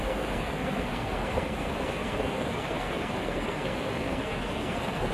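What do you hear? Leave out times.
Flowing water making a steady, even rush.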